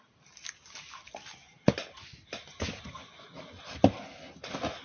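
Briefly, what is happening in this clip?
A hand rummaging in a cardboard box, rustling and crinkling the packaging around the comics, with two sharp knocks.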